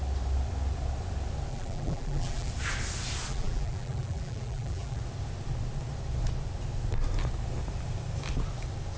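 Handling noise from a handheld camera carried through rooms: a steady low rumble, with a short hiss about two and a half seconds in and a sharp knock about six and a half seconds in.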